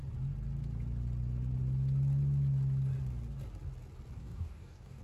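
Car engine heard from inside the cabin as the car pulls away: its note rises in pitch and loudness to a peak about two and a half seconds in, then eases off, over a steady background hiss.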